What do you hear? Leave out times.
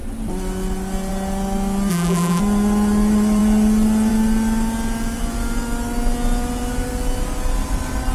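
Racing car's rotary engine heard from inside the cockpit under hard throttle, its pitch climbing steadily with road speed.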